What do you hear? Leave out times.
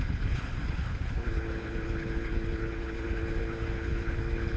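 Sport motorcycle engine running while riding, over a steady rush of wind on the microphone. The engine note climbs slowly and changes pitch several times as speed changes.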